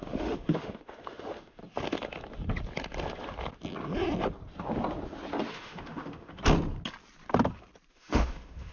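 A canvas backpack with a landing net being handled and loaded into a pickup truck's back seat: rustling and scraping, with several sharp thunks from the pack and the open rear door about two-thirds of the way in.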